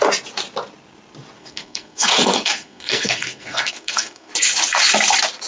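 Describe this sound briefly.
Hands handling and pressing white polystyrene foam boards on a cutting mat.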